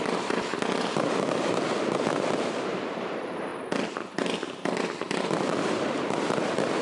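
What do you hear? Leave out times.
Epic Fireworks Mad Macaw 33-shot, 500-gram consumer cake firing.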